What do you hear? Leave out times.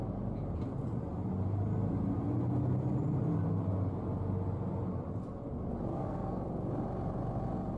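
Scania L94UB bus engine heard from inside the passenger cabin while driving, its note rising and falling several times as it pulls through the gears, over steady road noise.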